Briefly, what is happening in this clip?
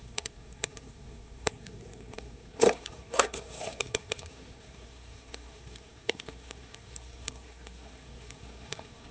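Wood campfire crackling and popping.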